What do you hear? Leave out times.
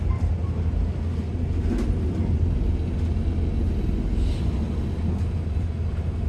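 Stagecoach London bus running, heard on board: a steady low drone from the engine and air compressor.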